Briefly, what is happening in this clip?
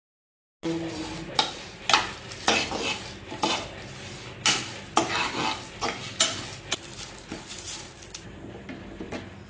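A metal spoon stirring and scraping dry whole spices (cinnamon sticks, bay leaves, coriander seeds) around a steel pan, with a light dry sizzle, as the spices are dry-roasted for garam masala.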